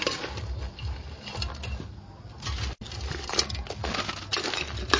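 Metal ladle clattering and scraping against a steel pot and tray as boiled crabs are scooped and stirred, the hard crab shells clicking and knocking together in a run of short sharp sounds.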